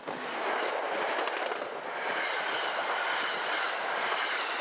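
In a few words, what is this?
passenger train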